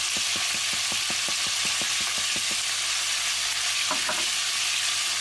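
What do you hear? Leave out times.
Cubes of meat searing in lard in a red enamelled cast-iron cocotte.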